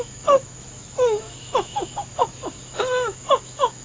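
Baby monkey calling from up in a tree: a quick, irregular run of short squeaky chirps, many falling in pitch, with one longer held call about three seconds in.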